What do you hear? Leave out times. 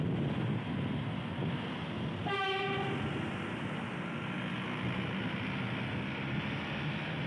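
A train passing close by, its wheels and cars rumbling loudly.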